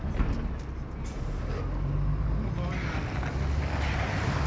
bus is leaving without man